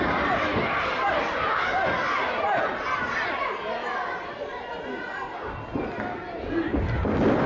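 Small live crowd chattering and calling out, then near the end a loud thud as a wrestler's body hits the ring canvas.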